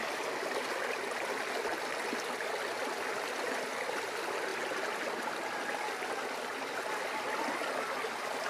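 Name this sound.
stream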